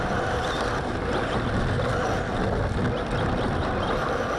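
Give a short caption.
Onboard sound of a radio-controlled car driving over icy, snow-covered pavement: continuous drivetrain and chassis noise with the tyres running over snow and ice, and a few sharp knocks from bumps.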